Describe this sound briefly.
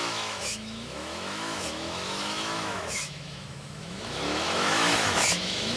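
Mercedes-Benz C63 AMG (W204) 6.2-litre V8 revving up and down again and again during a burnout, with the spinning rear tyres squealing against the road.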